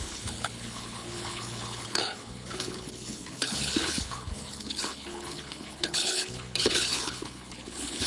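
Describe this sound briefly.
Metal ladle stirring and scraping vegetables and masala in an aluminium pot, with the mixture sizzling.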